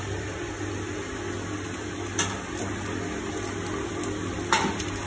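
Electric churner motor running steadily in a clay pot of cream, churning it into butter, with the cream sloshing and a couple of short knocks. The hum starts suddenly just after the beginning.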